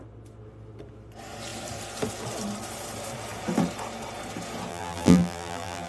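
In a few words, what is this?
kitchen faucet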